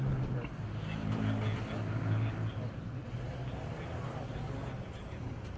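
A car driving past on the street, its engine hum loudest over the first few seconds and then easing off, with indistinct voices under it.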